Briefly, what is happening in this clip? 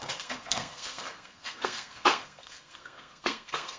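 A baby's short excited shrieks while bouncing in a doorway jumper.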